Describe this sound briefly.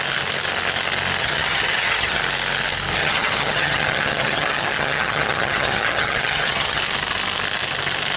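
Tractor engine running steadily as it carries and powers a Seppi M. hydraulic under-vine cultivator working the soil between the vines.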